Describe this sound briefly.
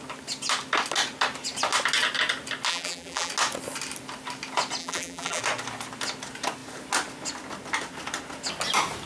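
A screwdriver turning a screw out of a plastic heater side cover: a string of irregular sharp clicks as the bit turns and reseats in the screw head.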